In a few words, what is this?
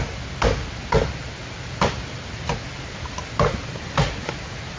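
knocks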